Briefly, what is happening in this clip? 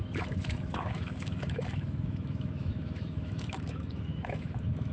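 Hands sloshing and splashing in shallow muddy pond water while pulling at a pile of sunken branches, with scattered knocks and snaps over a steady low rumble.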